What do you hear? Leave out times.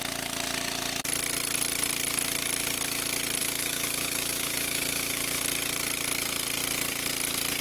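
Small petrol-engine water pump being started: several short bursts with gaps.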